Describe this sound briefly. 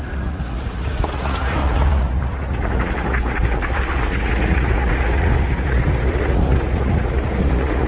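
Heavy wind buffeting on the microphone over the rumble of an electric scooter's over-inflated tyres on a frozen gravel path.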